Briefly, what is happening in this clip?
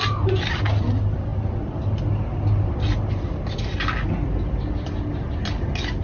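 Pestle grinding and knocking in a mortar.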